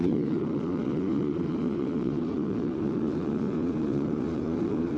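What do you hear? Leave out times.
Gas forge burner being lit: a short rush of flame, a brief break.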